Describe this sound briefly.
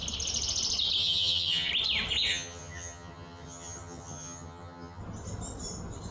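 Birds calling outdoors.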